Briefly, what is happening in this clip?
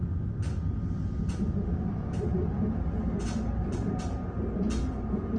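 Mongrain hydraulic elevator cab travelling upward: a steady low rumble and hum of the running lift, with scattered light ticks.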